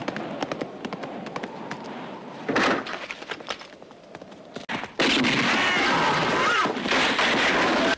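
Film-soundtrack gunfight: a series of sharp gunshots and impacts, with one louder shot about two and a half seconds in. In the last few seconds a steadier, louder din of noise takes over.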